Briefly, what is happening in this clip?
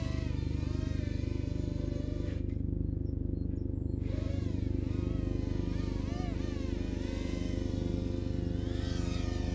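Small X8 multirotor drone with eight DYS 1306 brushless motors spinning 3-inch-class props in flight, a loud buzzing whine whose pitch wavers up and down constantly as the throttle changes.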